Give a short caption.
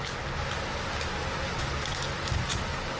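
Light handling noise of a small metal camera ball-head mount being turned in the hands.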